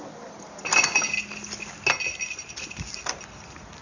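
Two bright, ringing clinks about a second apart, followed by a short dull knock about three seconds in.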